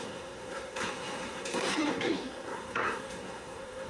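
Kitchen knife knocking on a cutting board as carrots are cut into rounds: a faint knock about a second in, a cluster of louder knocks around two seconds in, and one more at three seconds.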